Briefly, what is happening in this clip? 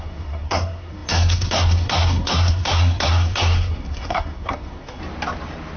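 Angle grinder with a wire cup brush scouring rust off a steel frame rail: a loud hiss with a whine that wavers in pitch as the brush bears on the metal.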